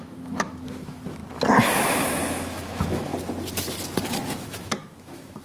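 Light metallic clicks and taps of an open-end wrench on the bolts and housing of a power steering pump and vacuum pump assembly being bolted together. About a second in there is a short hiss lasting roughly a second and a half, louder than the clicks.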